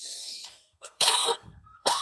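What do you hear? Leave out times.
A woman coughing from bong smoke: a few breathy exhales.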